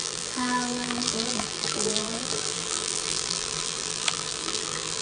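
Bathroom sink tap running steadily, with water splashed on the face during face washing.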